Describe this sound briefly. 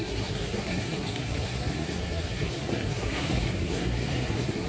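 Steady low rumbling wind noise buffeting the camera microphone, with no other clear sound above it.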